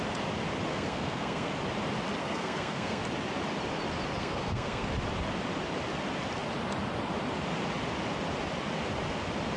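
Steady rush of a fast-flowing river, with two brief low thumps about four and a half seconds in.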